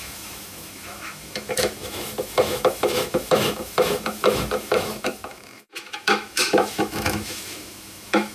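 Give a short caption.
Metal screwdriver scraping and picking at the rim of a woofer's frame and perished foam surround.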